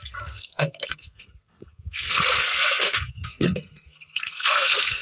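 Water splashing in two spells during hand washing with water from a steel bucket and aluminium pots, with a few sharp knocks of metal vessels, the clearest about half a second in.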